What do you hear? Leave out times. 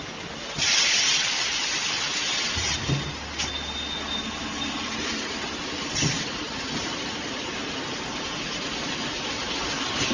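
Conveyor-belt vacuum packaging machine running with a steady mechanical noise, broken by loud bursts of hissing air.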